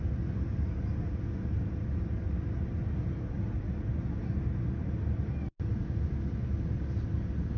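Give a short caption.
Steady low roar of an airliner cabin in flight, engine and airflow noise heard at a window seat as the plane comes in over the city.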